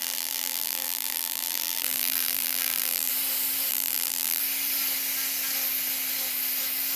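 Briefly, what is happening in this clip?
Hand-held power tool running steadily against wood.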